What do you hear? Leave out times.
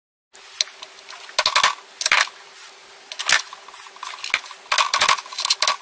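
Clicks and knocks of a hard plastic part being handled against a drill press's steel table: about a dozen sharp knocks, bunched in two clusters, over a faint steady hum.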